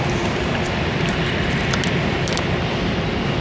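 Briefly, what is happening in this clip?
A cat licking soft food from a metal dish.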